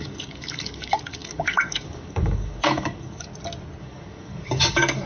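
Water dripping and splashing lightly into an aluminium pot of soaked pasta, with scattered small clicks and light metal knocks of the pot, the loudest knock near the end.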